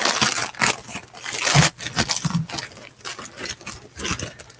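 Plastic wrapping around a new T-shirt crinkling and rustling as it is handled and pulled open, in irregular crackles with a few louder ones in the first two seconds.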